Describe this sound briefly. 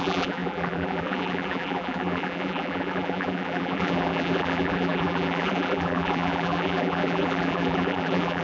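Steam-hauled train running on the line.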